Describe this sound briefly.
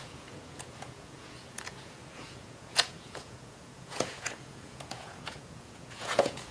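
Pages of a large book being turned by hand: faint, scattered paper clicks and rustles.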